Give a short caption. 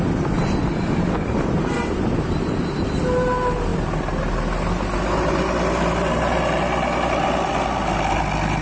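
Tour bus diesel engine running.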